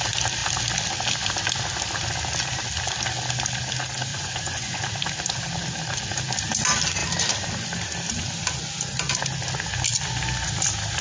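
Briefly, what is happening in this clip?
Breadcrumb-coated tuna pie deep-frying in hot oil, a steady sizzle with scattered crackling pops.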